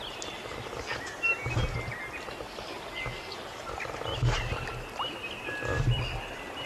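Steady rush of a flowing river, broken by a few short low thumps, the loudest about halfway through, with faint thin high chirps.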